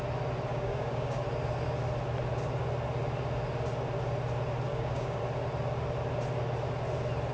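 A steady low machine hum with faint ticks about every second and a quarter.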